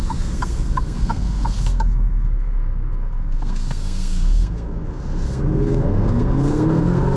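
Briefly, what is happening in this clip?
Alfa Romeo Giulia Veloce's 2.0-litre turbocharged four-cylinder heard from inside the cabin, with a steady low rumble.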